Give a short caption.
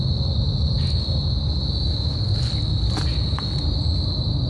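Insects chirring in a steady, unbroken high-pitched chorus, with scattered footsteps and crunches on the leaf-littered forest floor over a low rumble.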